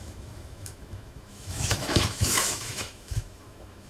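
Scissors snipping paper and the paper rustling as the corners of the wraparound paper around a chipboard clipboard are mitered: a short cluster of snips and rustles in the middle, with a light click before and after.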